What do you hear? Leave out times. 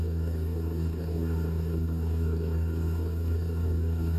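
Caterpillar 627 scraper's diesel engines running steadily, heard from inside the operator's cab.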